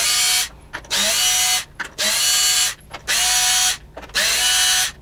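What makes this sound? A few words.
cordless drill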